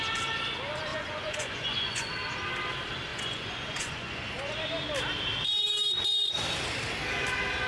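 Busy city traffic ambience with distant voices and horns, broken just past the middle by a loud vehicle horn blast lasting about a second.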